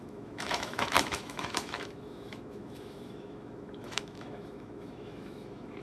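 Foil chip bag crinkling in a quick flurry of rustles about half a second in, as a hand digs into it for chips, over a steady low hum. One small click a little past the middle.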